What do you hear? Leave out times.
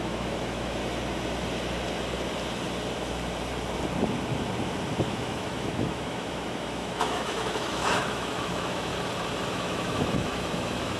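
Steady low engine hum from a parked fire department mobile command truck, with a few light knocks.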